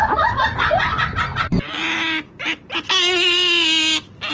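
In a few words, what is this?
otter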